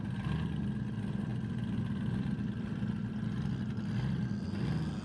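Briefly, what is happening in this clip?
A car engine running and revving.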